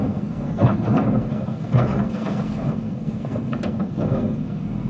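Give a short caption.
JCB 3DX backhoe loader's diesel engine running steadily under load, with irregular clanks and scrapes as the backhoe bucket digs into a bank of earth and broken brick.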